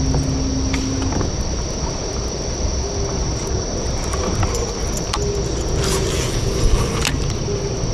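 Insects droning steadily at a high pitch over a low rumble, with a steady low hum that stops about a second in and comes back near the end. Sharp clicks sound about five and seven seconds in, the second the loudest.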